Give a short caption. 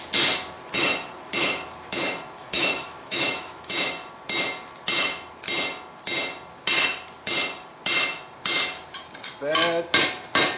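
Hand hammer driving a steel drift through a hole punched in a red-hot steel bar on an anvil.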